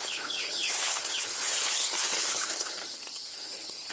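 A bird calls three quick falling notes just after the start, over a steady high-pitched insect drone. Rustling and crunching of footsteps in dry leaves and brush come about one and two seconds in.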